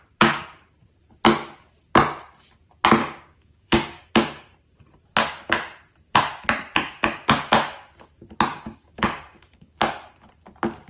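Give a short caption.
Silicone pop-it fidget toy bubbles pressed by hand one after another, each giving a short sharp pop.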